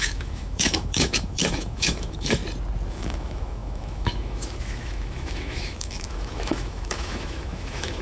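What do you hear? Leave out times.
Hand-work noise from knocking potted Treviso chicory seedlings out of their pots and planting them.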